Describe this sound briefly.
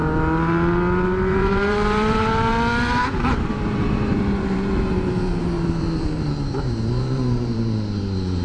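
Motorcycle engine heard from the rider's seat.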